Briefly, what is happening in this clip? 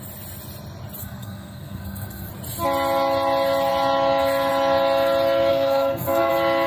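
TGM8 diesel locomotive approaching, growing louder.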